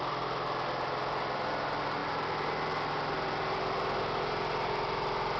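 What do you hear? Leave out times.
A 1970 Cushman Trackster's Onan four-stroke engine running steadily at idle.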